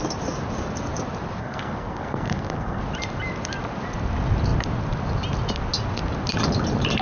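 Wood fire crackling, with scattered sharp pops over a steady low rush. Cooking oil is poured in a thin stream into a steel frying pan set over the fire.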